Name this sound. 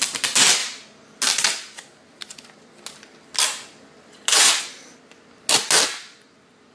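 tape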